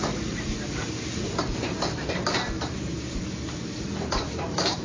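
Metal ladle scraping and clanking against a wok while food is stir-fried, with repeated sharp clanks over steady sizzling and the rush of the gas wok burner.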